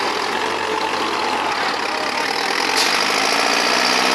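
Diesel tractor engines running hard under heavy load as two tractors pull against each other on a cable. The engine note rises about three seconds in.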